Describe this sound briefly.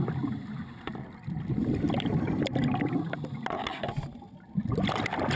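Scuba diver breathing through a regulator, heard underwater.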